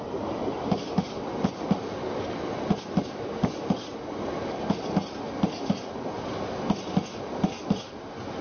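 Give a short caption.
A freight train of covered hopper wagons rolling past on the adjacent track.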